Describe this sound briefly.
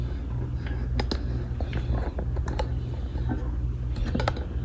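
Scattered light clicks and taps of handling noise over a low, steady hum.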